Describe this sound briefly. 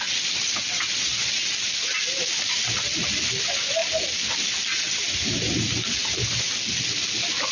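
Heavy rain mixed with small hail pellets pattering onto wet concrete, a steady hiss dotted with sharp little ticks of pellets striking.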